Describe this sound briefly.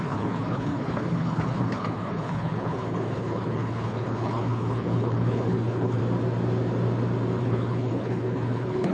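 Suzuki Every Wagon kei van on the move: its 660 cc three-cylinder engine gives a steady low hum over tyre and road noise.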